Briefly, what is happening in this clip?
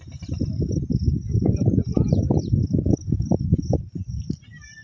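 Insects chirping in a steady, high, continuous trill.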